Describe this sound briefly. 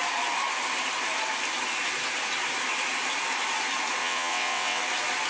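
A large audience in a concert hall applauding and cheering, with a steady wash of clapping.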